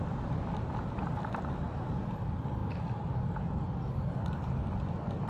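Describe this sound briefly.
Busy road traffic: a steady rumble of passing motor vehicles, with a few short horn toots and other brief sharp sounds.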